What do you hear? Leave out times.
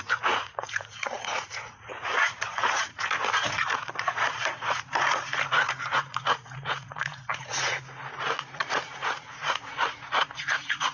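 Big bites of frozen purple ice chunks coated in milk powder being crunched and chewed close to a clip-on microphone: many sharp, rapid cracks and crunches, one after another.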